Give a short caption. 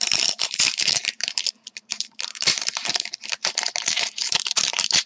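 Wrapper of a hockey card pack being torn open and crinkled close to the microphone.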